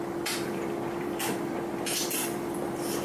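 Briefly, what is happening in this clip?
Eating a seafood boil.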